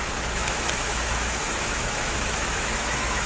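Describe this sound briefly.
Squash and vegetable stew simmering in a stainless steel frying pan, giving a steady fine crackling hiss, with a few faint clicks.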